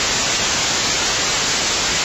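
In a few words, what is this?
static noise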